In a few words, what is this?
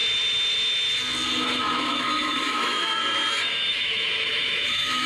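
angle grinder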